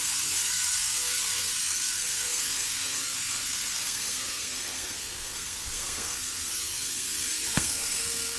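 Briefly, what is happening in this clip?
Kato N-scale 500 series Shinkansen model train running on its track.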